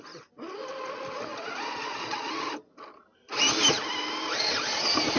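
Radio-controlled scale crawler truck's electric motor and geared drivetrain whining under throttle as it climbs over rock, in two bursts with a short pause about halfway.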